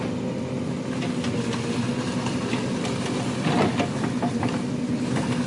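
Backhoe loader's diesel engine running steadily under load as its hydraulic arm digs and dumps earth, with light clatter and a brief louder scraping noise about three and a half seconds in.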